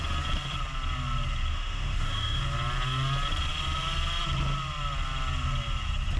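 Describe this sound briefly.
Rotax Junior Max kart's 125cc two-stroke single-cylinder engine at race pace, heard onboard.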